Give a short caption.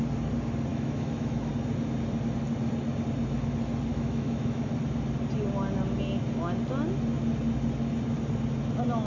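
Steady machine hum of a refrigerated meat display case, a constant drone with a few fixed low tones.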